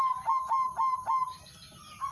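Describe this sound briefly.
Zebra dove calling: repeated phrases of rapid staccato coos, some held on a higher note before dropping into lower rolling notes.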